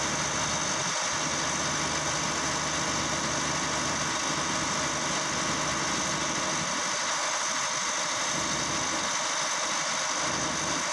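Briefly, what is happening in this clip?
The truck's Caterpillar 3126 inline-six diesel idling steadily at constant speed.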